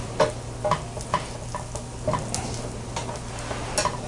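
Irregular clicks and light taps of cooking utensils stirring in a frying pan over a steady low hum.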